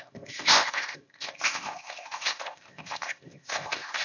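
Clear plastic trading-card pack wrapper crinkling in bursts as it is torn open and handled, four separate spells of crackling.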